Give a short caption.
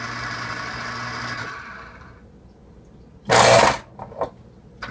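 American Flyer log loader going through three lifting cycles. Each opens with a loud clatter of wooden logs dropping.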